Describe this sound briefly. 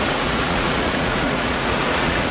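Steady, unbroken rush of wind and breaking surf off a rough, whitecapped sea.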